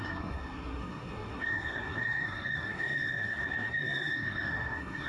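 A steady high-pitched squeal that swells about one and a half seconds in and holds, over a constant low rumbling background.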